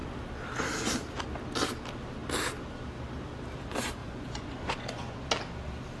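A person eating at a table: irregular clicks of utensils against dishes and a few short noisy bursts of eating sounds, over a low steady hum.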